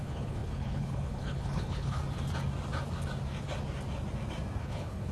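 A dog panting softly, over a low steady hum.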